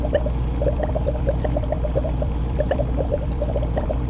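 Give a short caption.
Aquarium water bubbling and gurgling steadily in a dense patter of small splashes, over a steady low hum.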